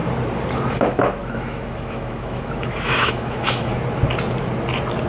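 A person picking up a soft taco and biting into it, then chewing: two sharp clicks about a second in, a short hissing rush around three seconds in, and a few faint mouth and handling sounds.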